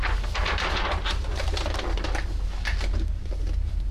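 Large paper chart pages being turned over by hand: rustling and crisp crackles of paper, busiest in the first three seconds and dying away near the end, over a steady low hum.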